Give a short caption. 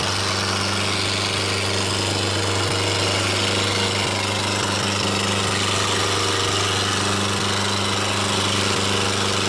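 Sonalika DI 750 III Sikander tractor's diesel engine running hard and steady at full load, with a constant clatter, as it drags a heavy weighted disc implement through sandy soil.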